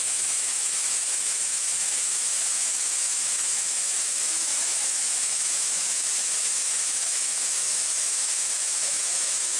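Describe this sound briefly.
Steady rushing hiss of a waterfall, strongest in the high register.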